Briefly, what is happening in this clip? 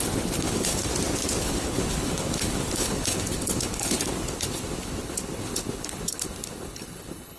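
Log fire crackling in a fireplace: scattered sharp pops and snaps over a soft low rustle of the flames.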